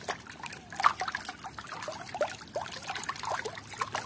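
Water splashing in a plastic tub as a hand swishes and scrubs a muddy toy underwater: an irregular run of small splashes and plops, loudest about a second in.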